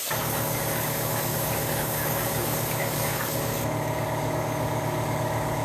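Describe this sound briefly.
CNC plasma cutter cutting steel plate.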